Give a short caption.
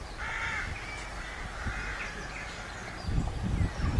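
Birds calling in the open, with crow-like caws among short scattered chirps, over a steady low rumble.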